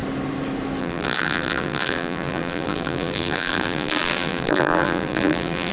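Rusty steel screws clinking and rattling in a small plastic cup as it is tilted and they are tipped into a gloved hand: a handful of sharp clicks, the loudest about four seconds in. A steady low hum runs underneath.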